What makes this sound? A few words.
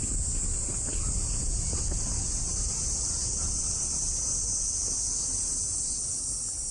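insects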